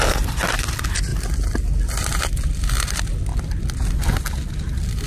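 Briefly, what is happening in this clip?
A hand rustling and crackling through dry leaves, twigs and needles while picking velvet shank mushrooms from under a mossy log.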